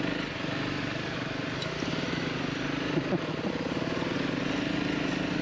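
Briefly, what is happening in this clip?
Honda CRF250L single-cylinder four-stroke engine running at low revs, heard from on board the bike. Its pitch wavers up and down with the throttle.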